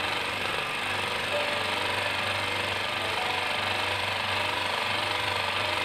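Tabletop scroll saw running steadily, its reciprocating blade cutting a letter out of acrylic sheet.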